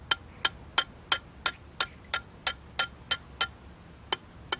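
Light metallic taps, each with a brief ring, about three a second with a short pause near four seconds in: a hand-forged replica prehistoric axe head being tapped on a post.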